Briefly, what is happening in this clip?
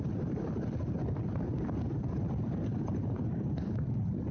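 Steady rumble of a vehicle driving at speed, with wind buffeting the microphone; a faint high whine sits above it for stretches.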